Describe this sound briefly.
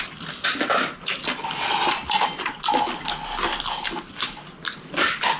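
People chewing and crunching mouthfuls of papaya salad and fresh greens: irregular short crunches and mouth clicks.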